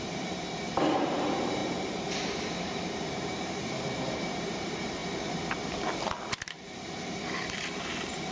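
Crushed hard drive handled with a gloved hand on a steel plate: a few sharp clicks and scrapes of bent metal, over a steady machine noise.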